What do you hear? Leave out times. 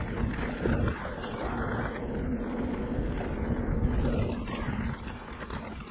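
Wind rushing over the microphone of a Santa Cruz Hightower mountain bike riding fast along dirt singletrack, with tyre rumble and scattered knocks from the rough trail.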